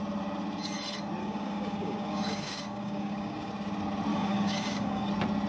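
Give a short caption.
Band saw running with a steady hum while its blade cuts rohu fish slabs into chunks.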